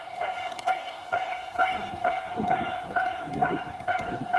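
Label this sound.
crossing bell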